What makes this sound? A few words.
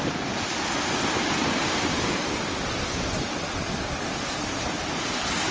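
wind and surf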